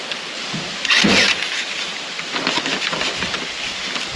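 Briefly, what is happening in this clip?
Light crinkling and clicks of housewrap being handled and pressed against the wall.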